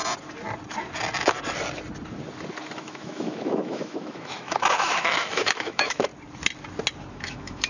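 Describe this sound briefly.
Stock scissor jack and tools being pulled out of a foam tool tray: foam and plastic scraping and creaking, with frequent small clicks and knocks of metal tools.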